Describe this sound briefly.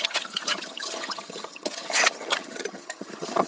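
Long-handled landing net being drawn through seawater and hauled out, water splashing and streaming off the mesh, with sharp knocks as the net frame meets the concrete.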